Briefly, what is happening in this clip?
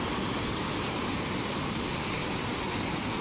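Ocean surf breaking and washing up onto a sandy shore, a steady rushing with wind on the microphone.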